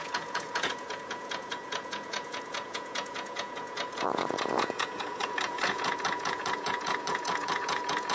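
Salvaged printer stepper motor (200 steps per revolution) driven by a Pololu A4988 chopper driver, stepping a drilling-machine carriage along its rail: a steady high whine with a rapid, even run of clicks, and a brief louder stretch about four seconds in.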